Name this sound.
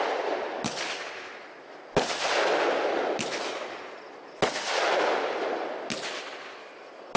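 fireworks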